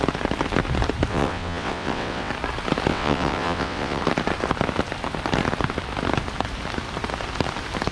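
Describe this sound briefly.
Heavy rain falling steadily, a dense patter of drops hitting nearby surfaces.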